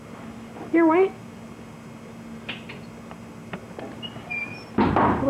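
A short, high vocal sound rising in pitch about half a second in, over a faint steady hum, with a few faint taps later on.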